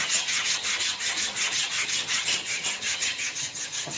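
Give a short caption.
A strip of sandpaper pulled back and forth around a turned wooden table leg, shoe-shine style, scuff-sanding off old varnish.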